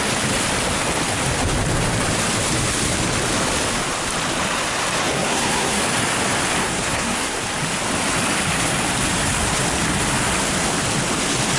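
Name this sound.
sea waves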